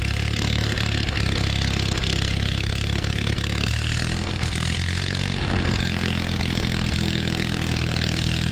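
Onan BF43M flat-twin engine running steadily with no muffler fitted, as its carburetor is being adjusted. The engine speed rises slightly about four to five seconds in and then holds.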